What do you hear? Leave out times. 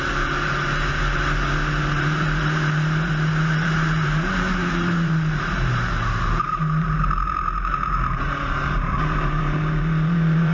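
Spec Racer Ford race car's engine pulling hard at high revs, heard from on board. Its pitch climbs steadily and breaks several times at gear changes and lifts.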